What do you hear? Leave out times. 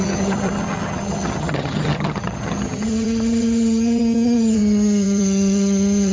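Multicopter's electric motors and propellers humming as it takes off and climbs, the pitch dipping and rising a few times with throttle changes before settling into a steady drone.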